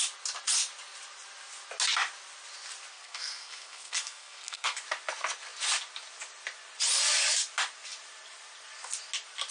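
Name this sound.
cordless drill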